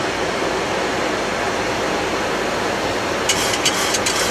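Steady rush of airflow and air-conditioning noise in a Boeing 737-800 flight deck on approach. From about three and a half seconds in it is joined by a scatter of sharp ticks, raindrops striking the windscreen.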